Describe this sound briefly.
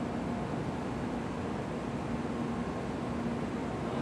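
Steady noise and a constant low hum from shinkansen trains standing at the station platforms, with no break.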